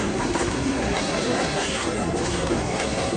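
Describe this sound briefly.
Freight train hopper cars rolling past close by, their wheels clacking over the rails.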